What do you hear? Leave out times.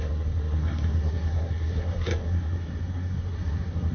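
Cat 320D L hydraulic excavator's diesel engine running under load while it digs.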